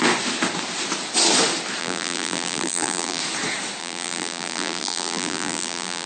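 Small shaggy dog rolling and rubbing itself on a duvet to dry off after a bath: the bedding rustles in four louder bursts, one every one to two seconds.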